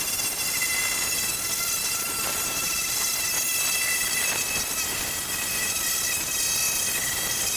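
Pneumatic air file (straight-line sander) running steadily with a high hiss and whine as it is pushed along a car trunk lid, sanding the body work with 150-grit paper.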